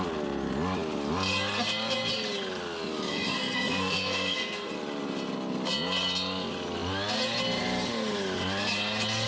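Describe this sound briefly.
Two-stroke brushcutter engine running hard, its pitch dipping and recovering again and again as the blade bites into thick brush. The strained note comes from the thick stalks, not from the blade striking the soil.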